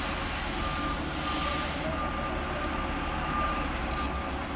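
Steady rumbling mechanical noise, like a vehicle running, with a faint high beep repeating about every two-thirds of a second.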